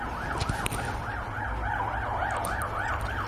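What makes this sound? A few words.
siren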